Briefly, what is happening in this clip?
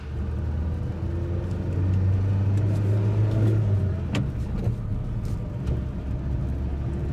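A car being driven, heard from inside the cabin: a steady low engine hum with tyre noise on a wet road.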